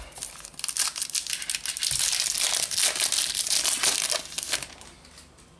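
A foil trading-card booster pack being torn open and its wrapper crinkled and crumpled, a dense crackling from about half a second in that dies away about a second before the end.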